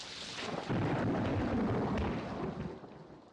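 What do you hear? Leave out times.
Steady heavy rain.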